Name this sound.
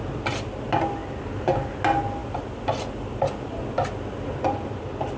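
spoon and bowl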